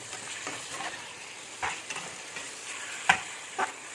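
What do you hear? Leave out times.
Chopped meat and tomato frying with a steady sizzle in a pan, while a metal slotted spatula stirs them, clicking and scraping against the pan many times.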